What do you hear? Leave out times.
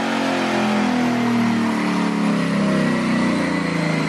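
Twin-turbocharged Coyote 5.0 V8 of a 2019 Ford Mustang GT on a chassis dyno, winding down from a pull: engine speed falls steadily as the rollers coast down. A high whine slides down in pitch with it.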